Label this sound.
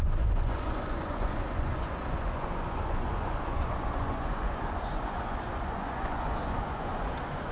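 tram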